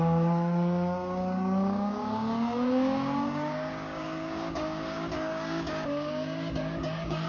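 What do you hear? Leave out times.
Car doing a burnout.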